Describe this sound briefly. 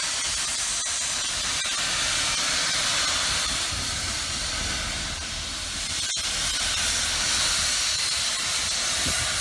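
LMS Royal Scot class 4-6-0 steam locomotive 46115 'Scots Guardsman' approaching slowly with its cylinder drain cocks open, giving a loud steady hiss of steam.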